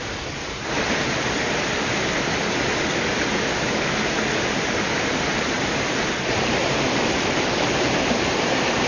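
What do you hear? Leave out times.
Water of a small rainforest waterfall splashing and rushing over rocks in a steady stream, its tone shifting abruptly a few times.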